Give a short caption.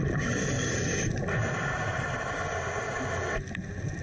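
Muffled underwater noise picked up by a camera in its housing on a scuba dive: a steady low rumble of water.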